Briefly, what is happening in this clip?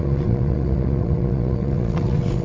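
City bus driving, heard from inside the cabin.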